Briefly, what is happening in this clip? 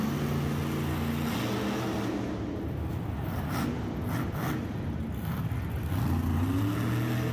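Monster truck engines revving and accelerating, their pitch rising and falling repeatedly as the trucks drive and jump.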